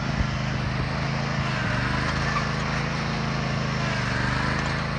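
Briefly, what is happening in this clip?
Toro zero-turn riding mower's engine running steadily as it is driven over grass.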